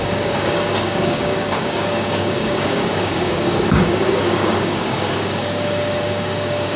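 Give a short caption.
Scattered knocks and thumps over a steady background hum.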